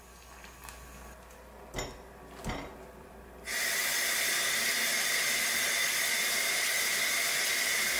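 Kitchen tap spraying water hard into a stainless steel sink as cooked noodles are rinsed in a strainer, a loud steady hiss that starts abruptly about halfway through. Before it, two soft knocks; near the end, a few sharp clicks begin.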